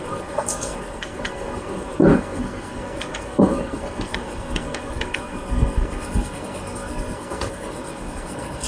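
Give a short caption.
Handling of clear tape and a plastic basket: scattered knocks and taps.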